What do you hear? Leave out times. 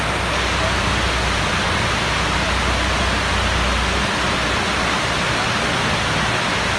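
Nomizo Falls, a small waterfall spilling over rock ledges into a pool, giving a steady rushing sound.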